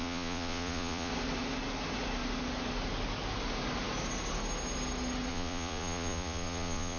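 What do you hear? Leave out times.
Double-decker bus engine idling with a steady low hum, over constant street-traffic noise.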